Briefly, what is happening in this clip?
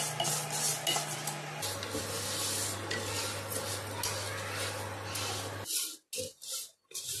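Dry black urad dal being stirred with a wooden spatula in a nonstick pan: a dense, continuous rattle and rasp of the lentils scraping across the pan.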